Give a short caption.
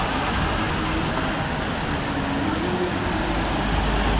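Street traffic on a rain-wet road: cars passing with a steady tyre hiss.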